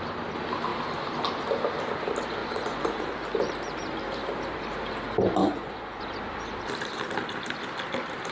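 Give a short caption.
Tea pouring from a glass teapot into small glass tea cups in a steady trickle.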